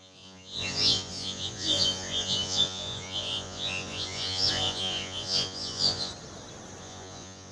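Birds calling: a run of short, high chirps and rising-and-falling whistles starting about half a second in and stopping shortly before the end, over faint outdoor background.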